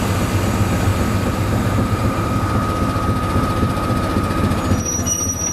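Class 73 electro-diesel locomotive's diesel engine idling at standstill: a steady low rumble, with a steady high whine over it that fades about four and a half seconds in. The locomotive is running on its diesel engine because the line's electric supply is off.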